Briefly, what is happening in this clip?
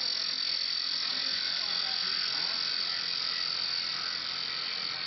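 Automatic CNC wood-turning lathe cutting a wooden bowl: a steady high whine over a continuous hiss of the cut.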